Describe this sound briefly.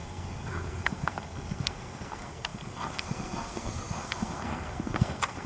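A horse cantering on arena sand.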